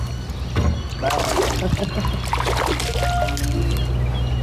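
A hooked fish splashing at the water surface beside the boat as it is reeled in, in two short spells of splashing, the first about one and a half seconds in and the second near three seconds.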